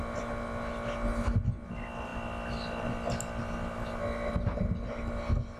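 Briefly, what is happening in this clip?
Steady electrical-sounding hum over an uneven low rumble, like fan or microphone background noise, with a few faint ticks.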